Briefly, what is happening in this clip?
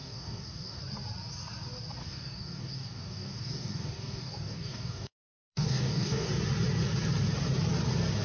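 Steady high-pitched insect drone over a low rumble, in forest outdoors.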